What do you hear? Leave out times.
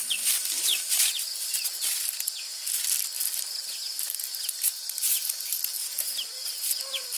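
Irregular clicks, taps and rustling, with a few short chirps, over a steady high insect chorus.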